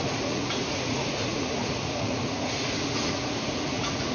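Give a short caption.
Food sizzling steadily on a hibachi (teppanyaki) griddle, with a chef's metal spatulas scraping and clicking against the hot steel plate now and then.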